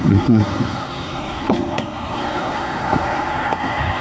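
An insulated drinking tumbler set down on a work table: one sharp knock a little before the middle, then a lighter one, over faint room tone.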